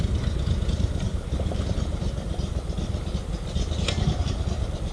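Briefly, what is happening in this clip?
Mud boat's surface-drive motor running steadily under way, mostly a deep, even drone.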